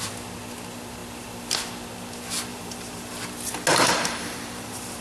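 Handling noises from the oil sampling pump being wiped out with a rag: a few faint rustles and small clicks, then one sharp clack about four seconds in, over a faint steady hum.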